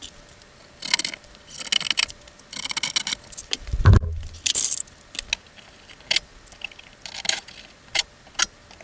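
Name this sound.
panel installation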